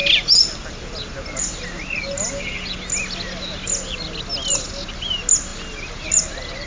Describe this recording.
Here, 29 persons died because of a terrible tempest called Xynthia. All houses were destroyed. Now the place is a golf. You can here the very excited Eurasian Blackcap, the Eurasian Hoopoe (hou-hou-hou) and the Zitting Cisticola (zzi zzi zzi...).